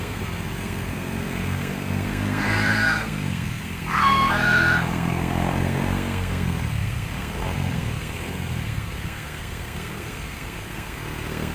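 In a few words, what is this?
duck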